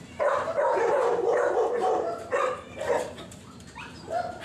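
Dogs in shelter kennels barking: a quick run of barks, about two or three a second for some three seconds, then a short pause and one more bark near the end.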